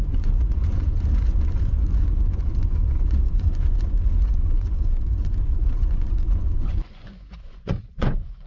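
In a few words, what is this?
car engine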